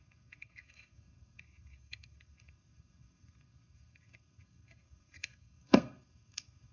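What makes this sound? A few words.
hand tools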